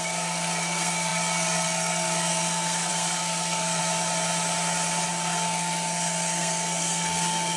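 CNC lathe running while turning a workpiece: a steady machine hum with higher steady whines over a wash of noise, unchanging throughout.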